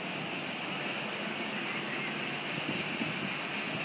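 Steady roar of ocean surf with a low, even drone underneath; a light bump or two about three seconds in.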